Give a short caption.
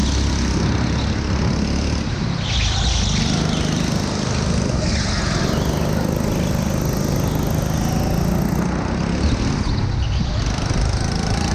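Go-kart's small petrol engine running hard at close range. Its pitch rises and falls as the kart speeds up and slows for the corners.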